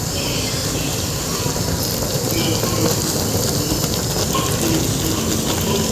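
Instant noodle soup cooking in a wok, a steady sizzling hiss from the simmering broth.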